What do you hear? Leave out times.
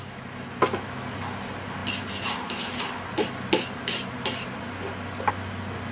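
Rubbing strokes as the magnetic base of a portable magnetic drill is wiped clean, with a few light knocks.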